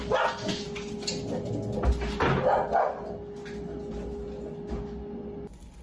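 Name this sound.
dog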